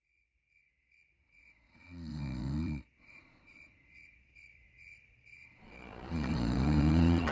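Crickets chirping in a steady pulse, about three chirps a second. Two louder droning rumbles pass over them, one about two seconds in and a stronger one about six seconds in.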